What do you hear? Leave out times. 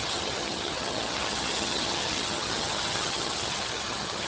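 Stargate S6 automatic gantry car wash running its brush cycle: rotating brushes scrubbing the car under water spray, a steady rushing hiss.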